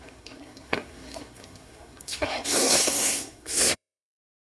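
Loud slurping of black bean noodles sucked up through the lips: a sharp click about a second in, then one long slurp and a short one, after which the sound cuts off.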